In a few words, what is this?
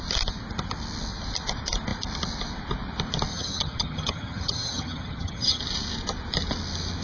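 insects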